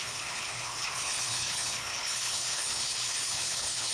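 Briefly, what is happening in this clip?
Welding arc hissing and crackling steadily.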